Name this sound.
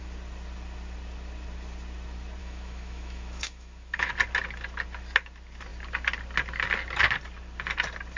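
tape runner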